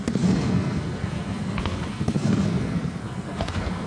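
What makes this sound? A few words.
fireworks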